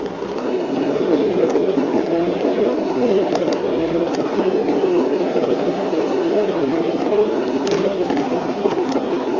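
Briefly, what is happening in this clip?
Cabin noise inside a moving shuttle bus.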